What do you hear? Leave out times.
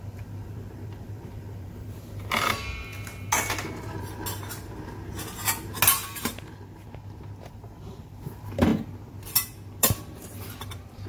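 Stainless steel ware clinking and clattering as an espresso portafilter, a small metal bowl and a spoon are handled and set down, in several separate knocks and rattles.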